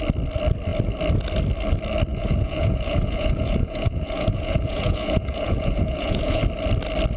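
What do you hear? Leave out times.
Cyclocross bike being raced over rough ground, with constant rattling and knocking and a steady rush of wind on the microphone.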